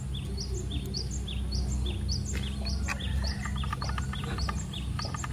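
A small bird chirping over and over, about three short notes a second that alternate between a lower and a higher pitch. Light clicks come from a screwdriver and plastic toy-train parts being handled, over a steady low hum.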